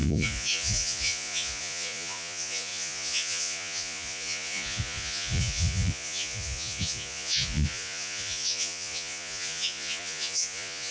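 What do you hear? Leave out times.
Rain falling on a glass canopy roof and garden foliage: scattered drop ticks over a steady quiet hiss.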